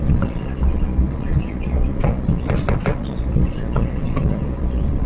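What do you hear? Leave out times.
Wooden spoon stirring vegetables in a stainless steel pot, knocking against the pot's sides and bottom.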